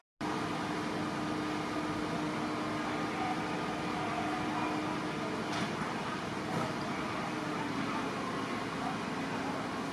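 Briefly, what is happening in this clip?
Steady rushing noise of a fire scene: fire-engine machinery and water jets from a turntable ladder's monitor.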